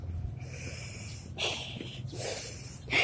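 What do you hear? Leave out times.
A boy's stifled, breathy laughter: several short bursts of breath through a grin.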